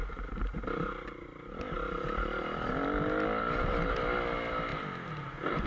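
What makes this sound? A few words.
dirt bike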